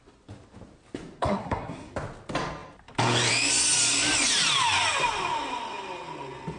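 Wood knocking as a 2x4 is set on the saw bench, then a Hitachi electric miter saw starts abruptly about three seconds in and cuts through the board. After the trigger is released the blade winds down with a long falling whine, and a couple of wooden knocks follow near the end.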